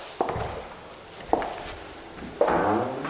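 Slow footsteps on a hard floor, about four steps roughly a second apart.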